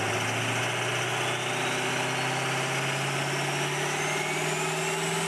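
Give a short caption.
Car engine running and revving steadily higher.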